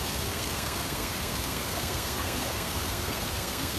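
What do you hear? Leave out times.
Water from a broad, stepped waterfall pouring over several ledges, a steady, even rush.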